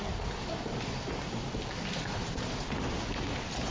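Footsteps of a person walking away: a few spaced, separate steps over quiet room tone, the loudest about two and a half seconds in and just before the end.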